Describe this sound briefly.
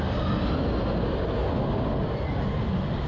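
Mine-train roller coaster running fast along its track: a loud, steady rumble of the cars and wheels, with air rushing past the onboard camera.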